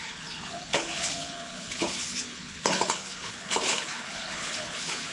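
A plastic dipper and a metal basin clanking together as soil and dead leaves are scooped up. There is a sharp knock about once a second, some with a brief metallic ring.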